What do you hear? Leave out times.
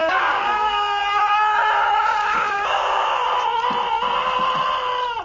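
A man wailing in anguish.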